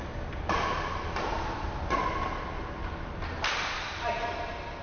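Badminton rackets hitting a shuttlecock during a rally: four sharp smacks, the first three in quick succession and the last after a longer pause, each echoing in a large hall.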